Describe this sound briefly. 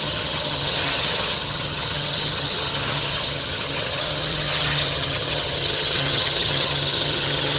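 Stihl petrol-engine lawn edger running hard while its blade cuts a circular edge through turf and soil.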